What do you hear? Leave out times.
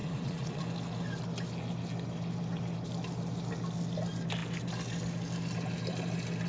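A thin stream of water running into an aluminium pressure cooker pot over spices and stock cubes, a steady splashing fill.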